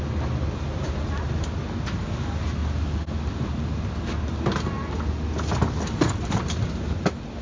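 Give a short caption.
Steady low rumble of a Boeing 747-8 airliner cabin at the gate, with faint passenger voices in the background and scattered clicks and knocks.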